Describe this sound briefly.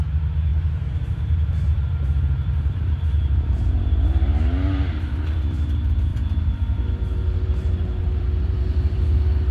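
Off-road 4x4's engine running low and steady while rock crawling.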